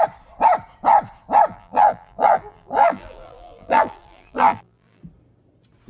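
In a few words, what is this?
dog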